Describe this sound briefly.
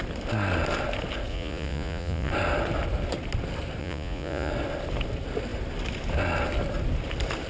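A mountain bike rolling over a dirt singletrack, a steady low rumble.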